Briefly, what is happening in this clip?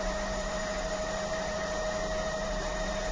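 Steady electrical hum with a few constant tones, heard on a Bell 505 helicopter's headset intercom line while no one is talking.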